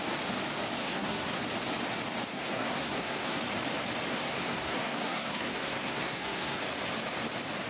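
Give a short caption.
Waterfall: a steady rush of falling water, loud and even.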